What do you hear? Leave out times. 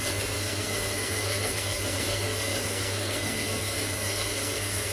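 Steady background hum and hiss with no change, a constant low hum under an even hiss.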